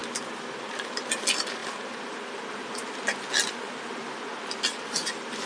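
Plastic courier mailer bag crinkling as it is handled, in several short crackly bursts, over a steady background hiss.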